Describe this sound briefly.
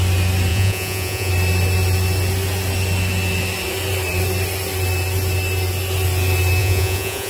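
Electric orbital polisher running steadily on an artificial-marble countertop, a low motor hum and a thin high whine over the hiss of its pad rubbing the surface as the repaired top is buffed.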